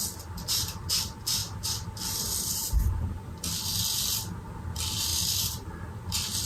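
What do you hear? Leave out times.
A 6/8 full-hollow Damascus steel straight razor scraping through one day's stubble on lathered skin, in faint rasping strokes.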